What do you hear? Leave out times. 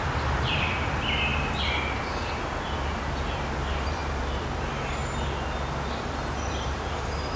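House sparrows chirping.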